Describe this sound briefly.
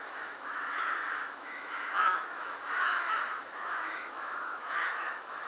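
A large flock of rooks cawing, many birds calling over one another without a break. This is a winter flock gathering at its dusk assembly site.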